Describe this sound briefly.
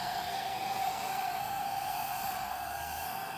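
The JetCat PHT3 turbine of a 1:4-scale EC 145 model helicopter in flight, a steady high whine with the rotor's rush.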